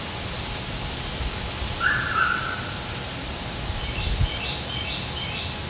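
Wild birds calling over a steady outdoor hiss: one short call about one and a half seconds in, then a quick run of short, high chirps a couple of seconds later. A low rumble, like wind on the microphone, sits underneath.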